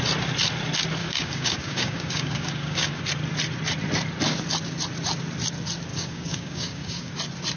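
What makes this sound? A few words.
fish scaling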